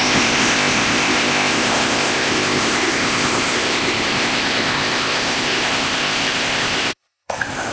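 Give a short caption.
Steady rushing of a spring-fed mountain river tumbling over rocky cascades and small waterfalls.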